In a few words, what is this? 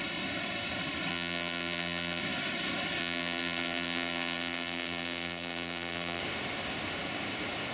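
waterfall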